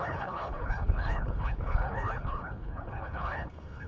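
A large flock of Canada geese honking, many overlapping calls at once, with a low rumble underneath. The honking drops away shortly before the end.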